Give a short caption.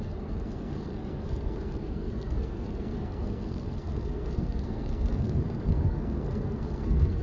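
Cabin noise of a 2018 Ford Mustang GT cruising at about 60 mph on a wet highway: steady low road and tyre rumble with the 5.0-litre V8 droning underneath.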